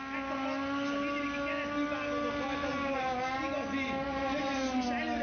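Quad bike's engine held at steady high revs while it wheelies on its rear wheels, the pitch wavering only slightly.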